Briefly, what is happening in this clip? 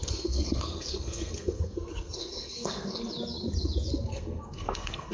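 Small birds chirping in runs of quick high trills, coming and going several times, over a low rumble.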